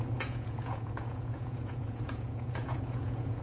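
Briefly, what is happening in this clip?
Metal spoon stirring crabs in thick sauce in a stainless steel pot, with irregular clinks and scrapes of the spoon against the pot, over a steady low hum and faint bubbling of the simmering sauce.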